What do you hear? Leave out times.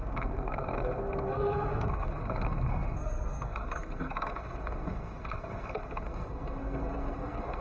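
Street traffic ambience on a cobbled town street.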